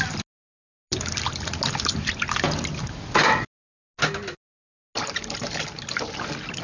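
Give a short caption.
Water splashing and dripping as hands wash vegetables in a bowl of water, with a few louder splashes. It comes in short stretches broken by abrupt gaps of silence.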